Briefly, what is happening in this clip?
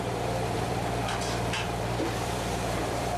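Metal spatula scraping and knocking against a wok during stir-frying, over a steady low hum.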